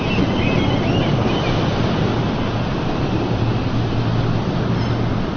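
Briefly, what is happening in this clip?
Ocean surf washing steadily.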